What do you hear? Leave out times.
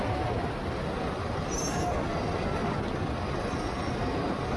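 Onboard sound of a Traxxas Stampede 4x4 RC truck driving on pavement.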